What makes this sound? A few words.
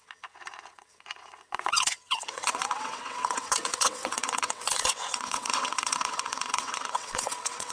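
wiring work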